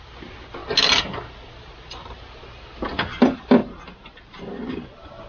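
Handling of mounting hardware: a short scraping rustle about half a second in, then a few scattered clicks and two sharper knocks.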